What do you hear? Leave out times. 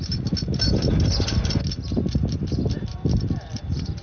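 Steel U-bolt exhaust clamp clinking and jangling.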